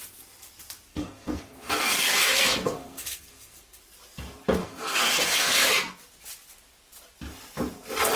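Juuma No. 6 cast-iron bench plane cutting along the edge of a mahogany board: three long hissing strokes about three seconds apart, with short knocks in between as the plane is set back down for the next pass. The blade is unhoned, straight from the factory, and takes full-length, almost see-through shavings.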